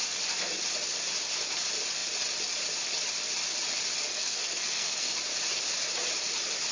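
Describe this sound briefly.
Drilling fluid gushing and spraying out of a horizontal directional drilling bore around a PVC pipe being pulled back through it: a steady rushing noise, with a machine running underneath.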